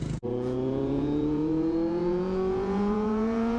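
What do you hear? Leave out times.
Kawasaki Z900 inline-four with a Racefit aftermarket exhaust, heard from the rider's seat: running at low revs with a few short sharp blips for the first two-thirds. After an abrupt break.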